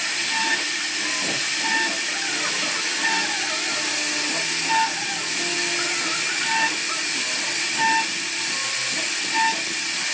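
CNC wood-carving router running and cutting into wood: a steady high hiss, with a short tone recurring every second or two.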